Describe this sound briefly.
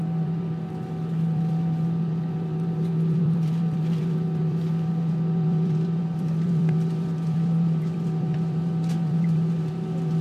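Airbus A319 cabin noise during taxi: the jet engines at idle give a steady low drone that slowly wavers in strength, over a hiss of air, with a few faint ticks.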